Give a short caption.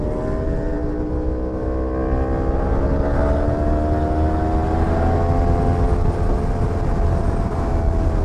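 Sportbike engine running at speed.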